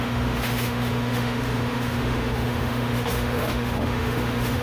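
Packing paper crinkling and rustling as it is pulled out of a cardboard box, in short irregular bursts, over a steady background hum.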